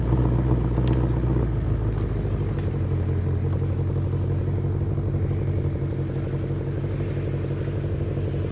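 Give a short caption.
A 2020 Shelby GT500's supercharged 5.2-litre V8 running at low revs, with small rises and falls in pitch as the car creeps up a ramp into an enclosed trailer.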